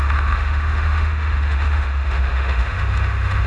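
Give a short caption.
Racing kart engine running hard, heard from a camera mounted on the kart, under a heavy low rumble.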